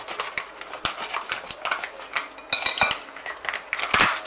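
A kitchen knife cutting open a camembert's plastic packaging, then the wrapper being pulled and crinkled off by hand: a busy run of sharp clicks, scrapes and crackles, with the knife knocking against the plate.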